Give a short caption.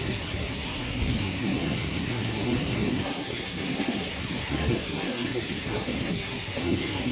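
Jet airliner engines heard from a distance.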